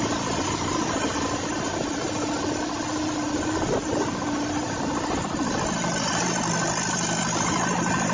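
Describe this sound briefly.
Off-road vehicle's engine running as it drives slowly along a rough dirt forest track, heard from on board.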